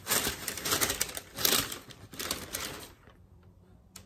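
Crinkly packaging being handled, rustling and crackling in about four surges over some three seconds, then stopping.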